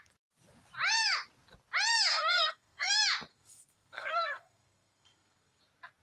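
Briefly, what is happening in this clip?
Newborn kitten mewing over and over.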